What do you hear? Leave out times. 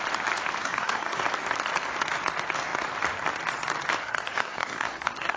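Large audience applauding, many hands clapping together in a steady stream.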